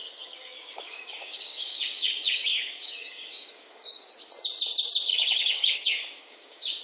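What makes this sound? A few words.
bird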